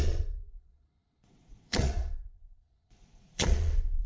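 Three air rifle shots fired into a block of ballistic gel. Each is a sharp report followed by a brief low rumble. The first comes as the sound opens, the next about two seconds later, and the last about a second and a half after that.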